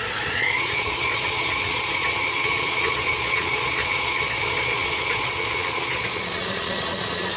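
KitchenAid stand mixer running as it creams butter and brown sugar. Its motor whine rises in pitch about half a second in as the speed is worked up, holds steady, then falls away as the mixer is switched off near the end.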